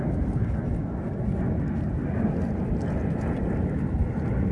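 Steady low outdoor rumble with no clear rise or fall.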